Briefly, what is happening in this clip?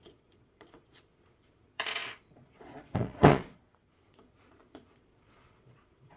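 An electric motor being handled and turned over on a wooden workbench.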